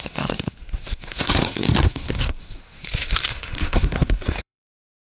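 Close-up ASMR crackling and tearing, dubbed in to stand for a leopard gecko's shed skin being peeled off. It is a dense run of small crackles and rips that cuts off abruptly about four and a half seconds in.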